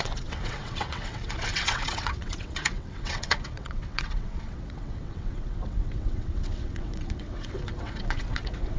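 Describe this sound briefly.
Water splashing and dripping in an aluminium basin of live mantis shrimp, with scattered sharp clicks and taps as the water is disturbed and hands lift a shrimp out.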